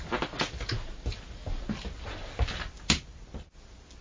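Foley sounds being performed: a run of irregular soft knocks, scuffs and shuffles, with one sharp crack about three seconds in.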